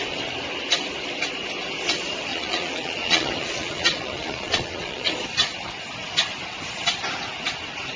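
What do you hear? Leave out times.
Plastic sheet extrusion line running.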